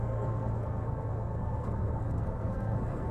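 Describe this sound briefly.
Cessna 175 Skylark's piston engine running at low taxi power, heard from inside the cabin as a steady drone.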